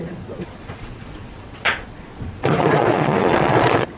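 A single sharp click, then Weetabix Crispy Minis cereal pieces pouring from the box into a bowl: a loud, dense rattle for just over a second that cuts off suddenly.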